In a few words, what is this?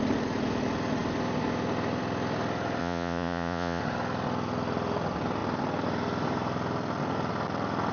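riding mower engine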